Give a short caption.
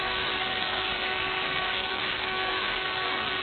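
Steady electrical hiss with a constant buzzing hum made of several fixed tones, never changing in pitch or level: the noise on the audio channel of an analog FPV video link, with no flight sound coming through.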